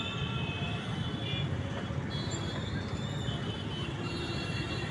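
Steady rumble of road traffic, with faint high whining tones running over it.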